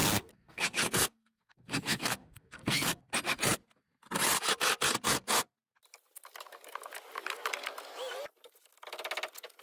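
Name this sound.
car parts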